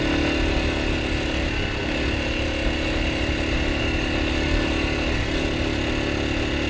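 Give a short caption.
Yamaha XT250's air-cooled single-cylinder four-stroke engine running at a steady cruise on a dirt road. Its note wavers slightly with the throttle over a steady low rumble.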